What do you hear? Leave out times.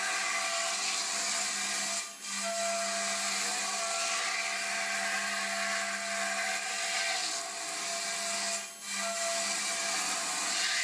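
A 13.5 kW air-cooled CNC router spindle whines steadily as its bit carves polystyrene foam turning on a rotary axis, with a loud hiss of cutting.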